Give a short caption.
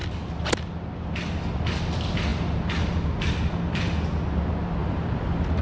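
Scattered sharp cracks of airsoft guns firing.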